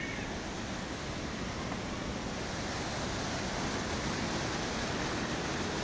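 Mountain waterfall rushing steadily as it cascades over rocks, growing a little louder toward the end.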